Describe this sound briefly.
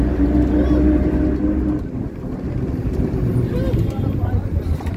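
Busy street sounds.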